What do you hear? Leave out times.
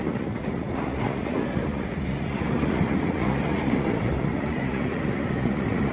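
Freight train hauled by an E494 electric locomotive approaching and passing, its rumble growing steadily louder.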